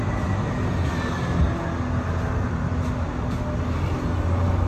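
City bus running, heard from inside the passenger cabin: a steady low drone of the drivetrain with road noise over it, and a faint falling whine about a second in.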